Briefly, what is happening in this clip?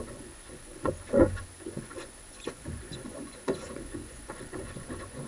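Irregular knocks and taps on a small fibreglass boat, with small waves lapping at the hull.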